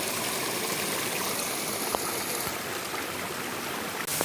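Steady rushing of a stream's running water, an even hiss with no break.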